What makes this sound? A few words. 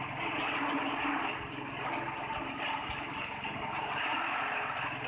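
grass chopper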